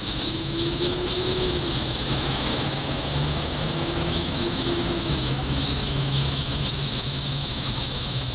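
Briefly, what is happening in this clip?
Dense summer chorus of cicadas in the trees: a continuous, high-pitched shrill hiss that holds steady throughout, over a faint low city rumble.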